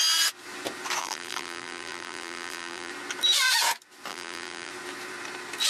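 Cordless drill whining as it pre-drills a pilot hole through a cedar deck board for about a second, then a short burst of drilling about three seconds in. Near the end a cordless driver briefly runs a screw in.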